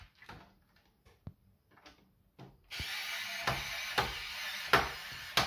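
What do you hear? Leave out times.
Small electric screwdriver running in two spells, backing out the screws that hold the cassette mechanism of a Sony TC-KE400S deck. Sharp clicks sound as it turns.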